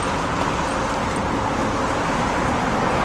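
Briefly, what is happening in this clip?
Steady city road traffic: cars driving past on a wide multi-lane road.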